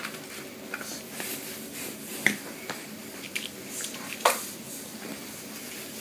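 Five-week-old Groenendael puppies at play, heard as faint scattered clicks and taps, with two sharper clicks about two and four seconds in.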